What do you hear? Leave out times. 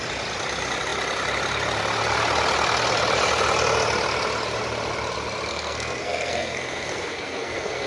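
Engines of vintage tractors driving past one after another.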